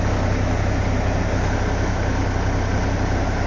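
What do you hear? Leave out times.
Tractor-driven chaff cutter running off an Eicher tractor's PTO: a steady diesel engine hum under the spin of the cutter and its blower.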